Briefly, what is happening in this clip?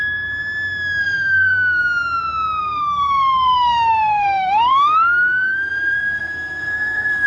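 Fire engine siren on a slow wail.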